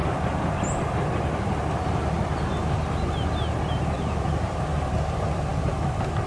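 Boeing 737 jet engines running at taxi power as the jet turns onto the runway and lines up, heard from afar as a steady low rumble. A few faint bird chirps come early on.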